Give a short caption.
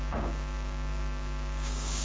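Steady low electrical mains hum from the recording setup.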